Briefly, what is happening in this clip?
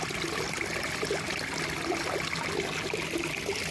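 Small trickle of water falling over rocks into a shallow pool, a steady splashing dribble.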